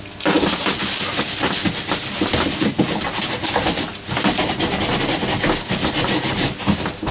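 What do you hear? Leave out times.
Horsehair polishing brush buffing the dried cream polish on a leather briefcase to a shine.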